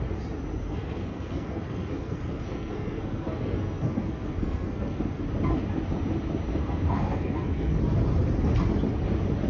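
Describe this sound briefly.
R46 subway car running on the line: a steady low rumble, with scattered clicks as the wheels pass over rail joints.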